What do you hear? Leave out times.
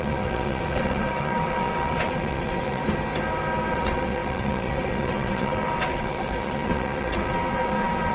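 Prescott Drillunit 150-G drill press powered up and running, giving a steady hum made of several fixed tones.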